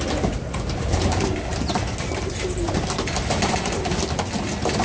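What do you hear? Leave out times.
Several domestic pigeons cooing in a small loft, with low, wavering coos throughout.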